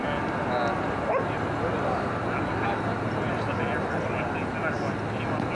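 Outdoor ambience of a steady wind hiss and faint distant voices, with one brief high rising call about a second in. Near the end there is a single sharp slap, where the Spikeball serve is struck.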